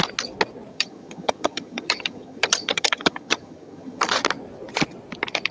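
Sheet of office paper being folded and creased by hand: a run of irregular, crisp crackles and clicks.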